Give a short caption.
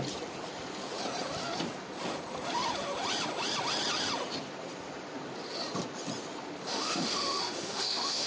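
Redcat Gen8 RC rock crawler's electric motor and geared drivetrain whining, rising and falling in pitch with the throttle as it climbs rocks. Tyres and chassis knock and clatter against the rock.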